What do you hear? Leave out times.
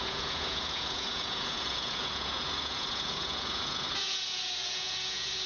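Old belt-driven circular sawmill running off a Case 730 tractor's belt pulley, a steady mechanical din with a high whine throughout.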